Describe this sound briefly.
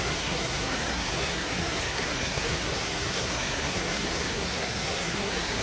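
River water pouring over a weir, a steady rushing.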